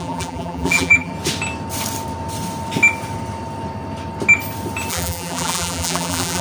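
Self-checkout barcode scanner beeping as grocery items are scanned: short high beeps every second or two, two in quick succession near a second in, over a faint steady hum.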